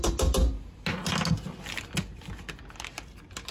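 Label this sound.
mixing bowl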